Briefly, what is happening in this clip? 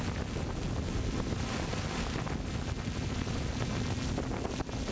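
Wind buffeting the microphone of an FPV drone's onboard camera, over the steady hum of the drone's electric motors.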